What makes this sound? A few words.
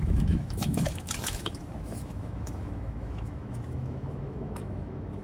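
bicycle, vehicle engine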